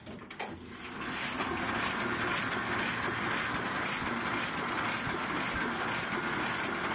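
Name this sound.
printing press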